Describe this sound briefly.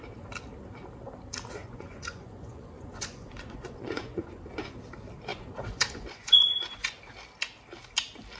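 A person chewing big mouthfuls of rice and fish close to the microphone: continuous wet, smacking mouth sounds with many small clicks, and a couple of louder clicks.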